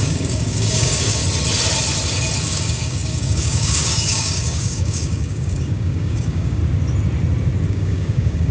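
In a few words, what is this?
train horn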